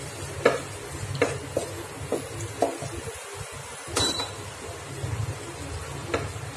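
A spatula stirring and scraping paneer bharta around a nonstick pan, with irregular scrapes and taps about once a second over a steady low hum.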